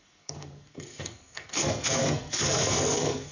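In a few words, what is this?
cordless drill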